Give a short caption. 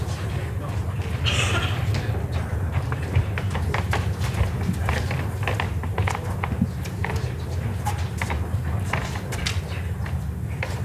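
Indoor bowls hall ambience.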